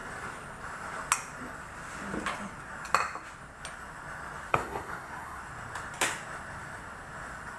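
About half a dozen sharp clinks and knocks of crockery being handled and a white bowl set down, over the steady hiss of a lit gas burner.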